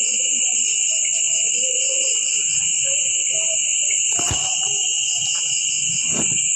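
Insect chorus, crickets trilling steadily at two pitches, one high and one lower. A faint single click about four seconds in.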